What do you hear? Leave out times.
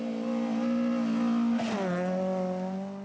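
Rally cars, among them a Volvo 240, driven hard on a gravel stage. The engines rise and fall in pitch through the gears in about four separate passes, each cutting off suddenly.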